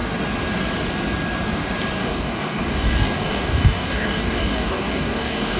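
Steady background hum of room noise with a faint high whine running through it. A few faint clicks of small plastic bricks being handled, and a soft low thump a little under four seconds in.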